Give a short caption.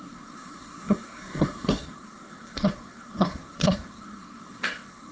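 Fingers tapping on a smartphone's touchscreen while typing, picked up through the phone's own microphone as about nine short, uneven clicks and thunks. A faint steady electrical hum runs underneath.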